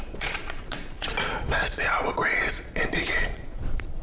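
A man whispering close to the microphone, broken by a few light clicks and taps as a plastic food tray and fork are handled.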